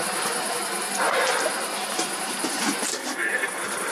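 Night-time outdoor ambience: a steady, high chirring of crickets over a soft hiss, with a few small clicks, the sharpest about three seconds in.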